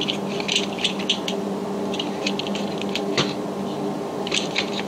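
Small plastic parts of a cheap transforming robot toy clicking and tapping as they are handled and fitted together: scattered light clicks in small clusters, over a faint steady hum.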